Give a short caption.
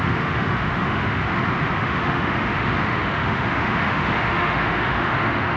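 Steady, distant vehicle noise.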